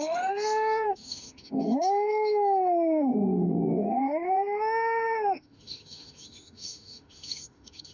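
Domestic cat caterwauling: two long, drawn-out yowls that rise and fall in pitch, the second lasting about four seconds and stopping about five seconds in. A faint, high, rapid clicking runs underneath and is left on its own after the yowls end.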